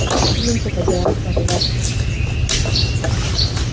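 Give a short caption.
Machetes chopping brush and branches.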